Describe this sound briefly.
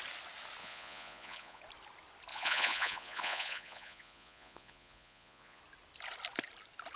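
A hooked smallmouth bass thrashing and splashing at the water's surface in about five bursts.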